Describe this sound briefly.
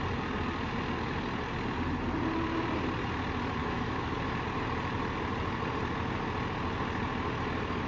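Fire department ladder truck's diesel engine running steadily close by.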